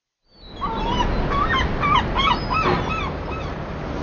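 Gulls calling, a quick run of short yelping cries over a low background rumble, starting about a second in after a moment of silence.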